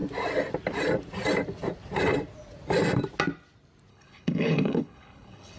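Rasping scrapes of metal and crumbs on a hand-cranked meat grinder as its parts are handled, about two strokes a second with a few sharp clicks. They stop for about a second, then one last scrape.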